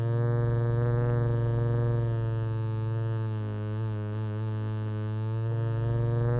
Dumfries, UK - whistling window seal ...
whistling window seal ... in double glazing unit ... olympus ls14 integral mics on mini-tripod ...
Alba / Scotland, United Kingdom, February 2022